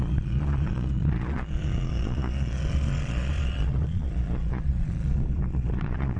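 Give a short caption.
Motorcycle engine running steadily under way.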